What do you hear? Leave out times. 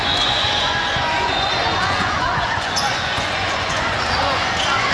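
Indistinct chatter of many voices echoing in a large gym hall, with balls bouncing on the hardwood floor.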